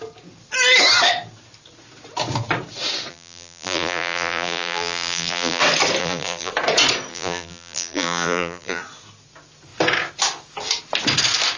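Objects clattering and thudding as they are knocked over, and a person falling to the floor, in irregular bursts with short quiet gaps between them.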